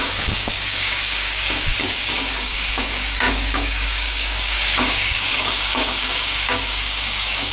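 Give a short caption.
Ginger-garlic paste and onions sizzling in hot mustard oil in a metal kadai while a metal ladle stirs and scrapes the pan, with occasional clicks of the ladle on the metal.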